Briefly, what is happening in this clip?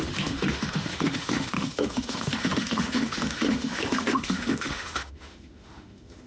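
Wet sponge full of detergent being squeezed: scattered squelches and crackles.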